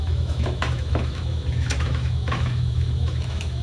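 Spoon and cutlery clinking against plates as people eat, about half a dozen separate sharp clinks spread through, over a steady low hum.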